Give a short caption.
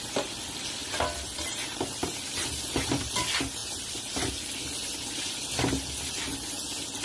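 Diced meat and mixed vegetables sizzling in oil in a non-stick pan as they are stir-fried: a steady frying hiss, with scattered knocks and scrapes of a spatula and a fork against the pan.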